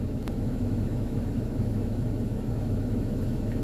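Car engine idling, heard from inside the cabin as a steady low hum, with one faint click about half a second in.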